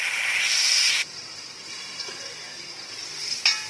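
Tomato-and-onion masala with yogurt sizzling in hot ghee in a steel pot, stirred with a wooden spoon. The loud sizzle drops suddenly about a second in to a quieter steady sizzle, with one sharp click near the end.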